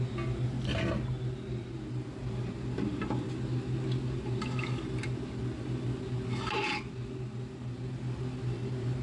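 Steel ladle clanking against the pressure cooker pot and sloshing through broth as cooked beef trotters are scooped out. Two loud metal knocks about a second in and near seven seconds, with smaller taps between, over a steady low hum.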